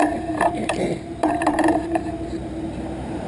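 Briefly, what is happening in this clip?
Bicycle riding along a road, heard close to the handlebars: a steady hum of tyre and wind noise with scattered clicks and knocks as the bike rattles.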